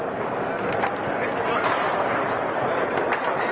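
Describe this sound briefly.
Sharp clacks of a foosball ball being struck and played on a Lehmacher table-football table, over a steady murmur of background chatter in a hall.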